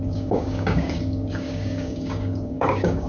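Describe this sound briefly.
Wooden spoon stirring a thick, wet soup in an aluminium pot: wet sloshing with several light knocks of the spoon against the pot. A steady low hum runs underneath.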